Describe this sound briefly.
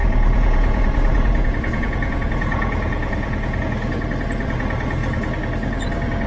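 Case 1394 tractor's diesel engine running, heard from inside the cab.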